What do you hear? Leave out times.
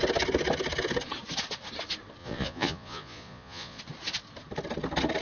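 Hand scraper cutting the cast iron base of a mini-lathe headstock.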